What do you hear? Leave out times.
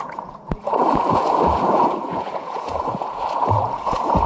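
Water splashing and sloshing close to the microphone as someone swims through muddy water.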